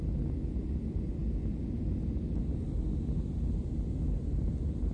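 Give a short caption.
Steady low rumble of cabin noise inside a jet airliner in flight, the engines and rushing airflow heard through the fuselage.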